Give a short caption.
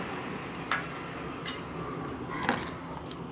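Steel ladle scooping rasam in a clay pot and pouring it back, heard as long swells of splashing, running liquid with a few sharp knocks of the ladle against the pot.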